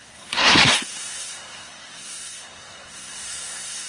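Oxy-fuel cutting torch hissing steadily as it cuts through an expanded steel mesh grate. A loud, short burst of noise comes about half a second in.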